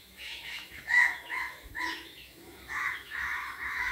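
A bird calling faintly several times: short calls about a second and two seconds in, then longer calls near the end.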